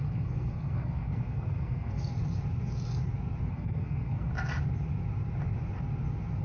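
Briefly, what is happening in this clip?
Plastic gold pan being swirled and tipped in a tub of water to wash paydirt down to its final concentrate: soft water movement with scattered sharp clicks and knocks of the pan.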